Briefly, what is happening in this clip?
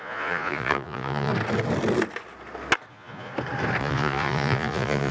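Skateboard wheels rolling over stone paving slabs, with sharp clacks of the board hitting the ground.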